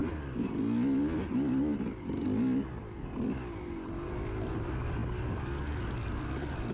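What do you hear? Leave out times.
Yamaha YZ250 two-stroke dirt bike engine being ridden.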